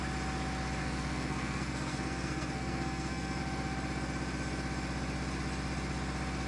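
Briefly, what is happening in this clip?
Mobile Dimension sawmill's Volkswagen air-cooled flat-four engine, the same engine as in a VW Beetle, running steadily.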